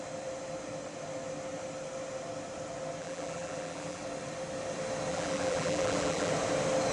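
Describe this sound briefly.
ÖBB class 1016 Taurus electric locomotive pulling away.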